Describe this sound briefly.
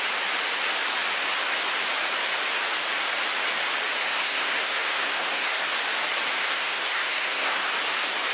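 Staged-combustion liquid rocket engine firing steadily on a test stand, in its steady-state burn: an even, unbroken rushing noise, heavy in the highs and with almost no bass, holding the same level throughout.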